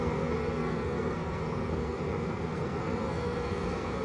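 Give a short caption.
Bobcat telehandler's diesel engine running at steady revs, with a steady whine over its rumble, while the machine carries a raised bundle of logs.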